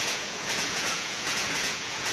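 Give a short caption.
Pakistan Railways Green Line Express coaches passing close at about 120 km/h: a loud rush of air and a rapid clatter of wheels over the rail joints.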